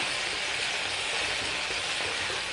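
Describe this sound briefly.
Black chickpeas with onion and tomato masala sizzling in an oily pan as water is poured in and a wooden spatula stirs them.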